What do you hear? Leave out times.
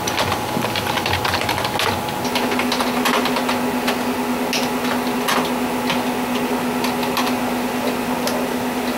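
Keystrokes on a computer keyboard, coming in scattered runs of clicks with pauses between, over a faint steady hum.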